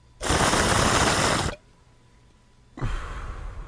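Two rushes of breathy noise: a loud one lasting just over a second that starts and stops abruptly, then a softer one about a second later that fades slowly.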